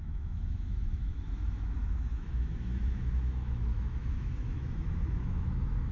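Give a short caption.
Steady low rumble of road traffic and wind around a tram stop.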